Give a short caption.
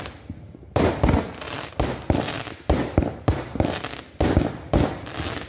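Aerial fireworks going off in a rapid series of bangs.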